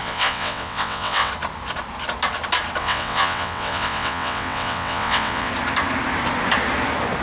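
Socket wrench ratchet clicking in short, irregular strokes while the belt tensioner pulley bolt on a Ford 2.3L engine is worked loose. A few more clicks follow, over a faint steady hum that slowly grows louder in the second half.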